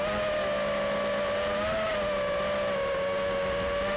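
FPV racing quadcopter's brushless motors and propellers whining steadily in flight, loud and close to the onboard camera's microphone. The pitch wavers, rising a little about two seconds in and settling back.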